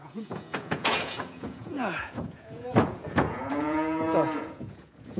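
Murnau-Werdenfelser cattle mooing, the clearest call a single long moo in the second half that rises and then sags in pitch. A sharp knock comes just before it.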